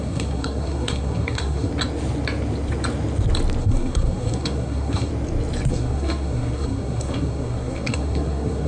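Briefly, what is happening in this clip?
Close-miked chewing and mouth sounds of a person eating a meal of grilled meat and salad: many small wet clicks over a steady low hum.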